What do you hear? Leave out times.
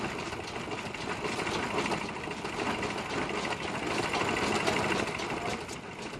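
Vintage stationary engines running steadily with a rapid knocking beat.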